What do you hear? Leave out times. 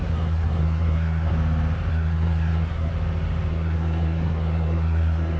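Diesel engine of farm machinery running at a steady speed: a loud, constant deep drone that holds one pitch throughout.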